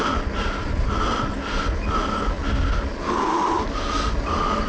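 A cyclist breathing hard and fast in rhythm while pedalling, with one heavier breath about three and a half seconds in, over wind rumble on the microphone.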